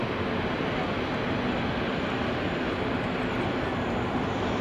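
Airbus A380's four Rolls-Royce Trent 900 turbofans running at low taxi power: a steady, even jet-engine noise that neither rises nor falls.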